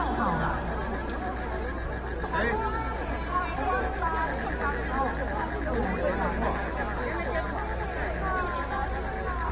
BiHu Park, Taipei City - At the lake
At the lake, A lot of people waiting for fireworks, Frogs sound, Very many people in the park, Please turn up the volume a little. Binaural recordings, Sony PCM D100+ Soundman OKM II
Neihu District, Taipei City, Taiwan, 12 April